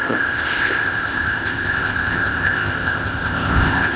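Clockwork movement of a Mosler time lock ticking in a fast, even rhythm, over a low steady hum, with a soft knock near the end.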